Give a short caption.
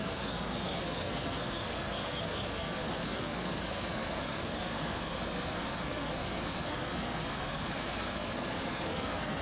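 Steady rushing of a waterfall and its river in a rock gorge, an even wash of noise.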